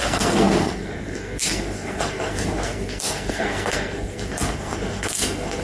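Zip-top plastic bag full of Oreo cookies being pressed shut by hand: a soft plastic rustle, then about five sharp clicks as the seal is worked closed.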